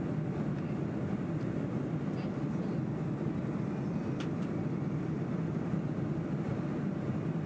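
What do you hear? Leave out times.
Steady low rumble of a Boeing 747-400's engines and airflow, heard from inside the passenger cabin in flight.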